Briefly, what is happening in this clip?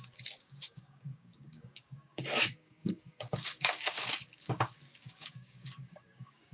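Packaging and cards being handled while a trading card box is opened: several short bursts of tearing and rustling.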